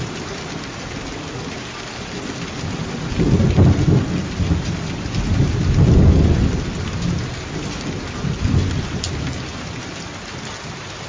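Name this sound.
thunderstorm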